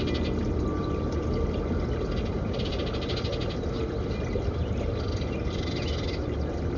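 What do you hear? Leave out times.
Steady trickle of a small tiered garden fountain over a low hum.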